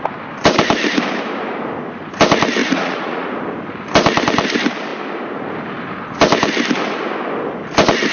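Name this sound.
machine gun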